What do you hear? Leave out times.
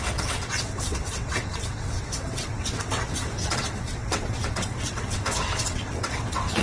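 Whitetail fawns sucking and smacking at bottle nipples on a feeding rack: a run of quick small clicks and wet sucks.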